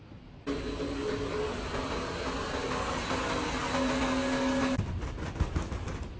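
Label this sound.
mixer motor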